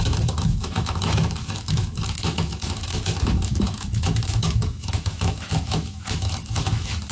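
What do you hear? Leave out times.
Chopped red onions frying in oil in a non-stick frying pan, crackling with many small irregular pops, with a wooden spatula stirring them now and then.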